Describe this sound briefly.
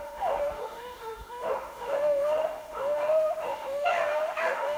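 A pack of beagles baying off in the brush.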